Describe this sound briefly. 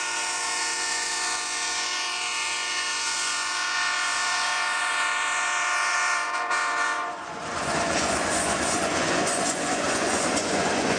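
Norfolk Southern GP38-2 locomotive's horn sounding for a grade crossing.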